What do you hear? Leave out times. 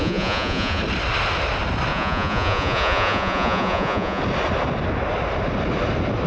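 Boeing 777 freighter's GE90 engines spooling up in reverse thrust on the landing rollout.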